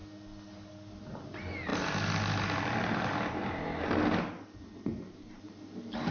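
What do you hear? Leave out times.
Cylinder vacuum cleaner running steadily, its hose held at a hole in a chipboard floor to take up the dust.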